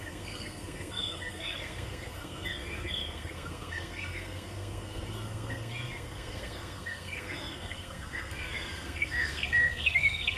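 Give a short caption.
Animal calls: short chirps repeating throughout over a steady low hum.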